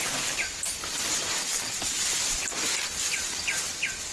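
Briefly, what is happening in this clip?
Forest birds chirping, with short high calls scattered through, over a steady rustle and crackle of leaves and branches.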